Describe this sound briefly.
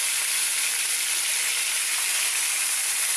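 Food sizzling in hot oil in a frying pan: first onion rings, fading to a softer sizzle.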